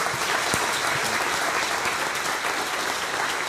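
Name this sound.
applause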